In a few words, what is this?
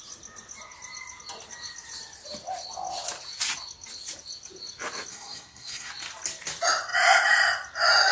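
rooster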